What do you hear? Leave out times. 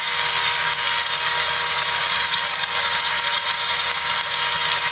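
Fleetwood heavy-duty drill press running with a sanding drum in its chuck, a steady whine, as a small wooden wing is sanded against the drum.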